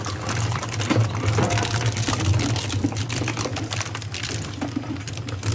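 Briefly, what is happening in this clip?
Twin-shaft plastic shredder running, its cutter discs crunching hard plastic scrap in a dense, rapid crackle over a steady motor hum.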